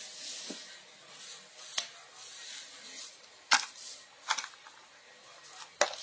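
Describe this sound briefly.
Small hard objects being handled on a desk: a scattering of sharp clicks and light knocks.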